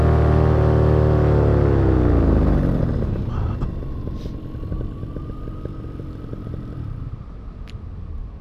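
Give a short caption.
Paramotor engine and propeller throttling down.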